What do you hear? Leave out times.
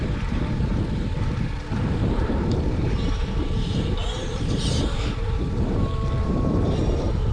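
Steady wind rush on the microphone with tyre rumble from a bicycle riding along a paved path.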